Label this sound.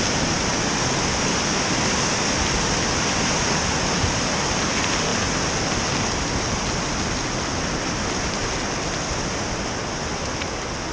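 river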